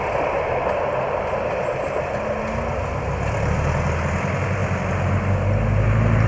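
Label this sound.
diesel train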